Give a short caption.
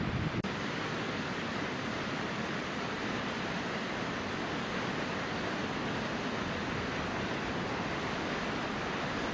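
The flooded River Irwell running high and fast, a steady, even rush of water.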